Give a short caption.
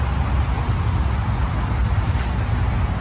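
Steady road traffic noise: a low rumble under an even hiss.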